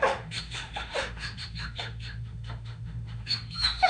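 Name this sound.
dog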